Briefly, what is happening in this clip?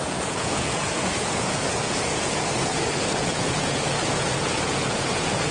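Mountain stream water rushing and splashing steadily down over rocks in a strong current, pouring over mesh bags of peanuts wedged in the flow.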